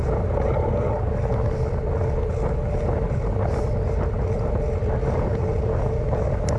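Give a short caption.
Riding an electric bicycle.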